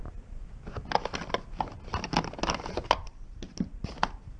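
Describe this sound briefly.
Makeup being handled and put into a zippered cloth cosmetic bag: irregular rustling and small clacks of plastic compacts and tubes.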